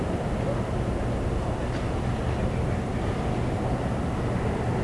Ascolto il tuo cuore, città. I listen to your heart, city. Several chapters **SCROLL DOWN FOR ALL RECORDINGS** - Paysage sonore avec chien et petards aux temps du COVID19
"Paysage sonore avec chien et petards aux temps du COVID19" Soundscape
Friday March 20th 2020. Fixed position on an internal terrace at San Salvario district Turin, ten days after emergency disposition due to the epidemic of COVID19.
Start at 1:08 p.m. end at 1:40 p.m. duration of recording 30'31''
20 March 2020, 13:08